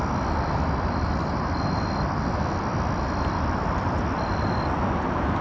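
Steady, even rushing background noise with no distinct events, and a few faint short high-pitched tones now and then.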